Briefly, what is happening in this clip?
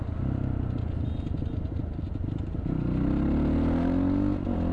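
Motorcycle engine running under way, its pitch climbing as it accelerates.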